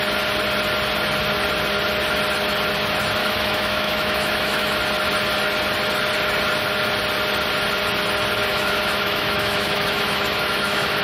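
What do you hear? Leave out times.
Steady electrical hum with a few fixed tones over a faint hiss, unchanging throughout.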